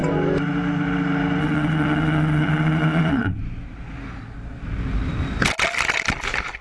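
QAV400 quadcopter's motors whining steadily, then cutting out abruptly about three seconds in: a catastrophic power failure. A quieter rush of air follows as it drops, then a cluster of cracks and crashes as it hits the brambles, heard through the GoPro mounted on the quad.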